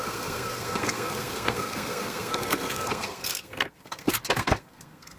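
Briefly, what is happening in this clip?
Clinks and taps of steel driveshaft parts being handled.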